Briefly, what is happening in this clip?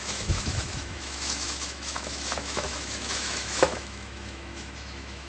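Clear plastic wrapping crinkling and rustling as a wrapped set-top box is handled and lifted out of its cardboard carton.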